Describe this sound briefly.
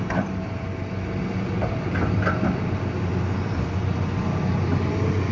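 Heavy diesel equipment running steadily, the tracked dump carrier and a Hitachi 200LC excavator, while the excavator loads sand into the carrier's steel dump bed.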